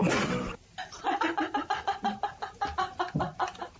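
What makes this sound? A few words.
laughter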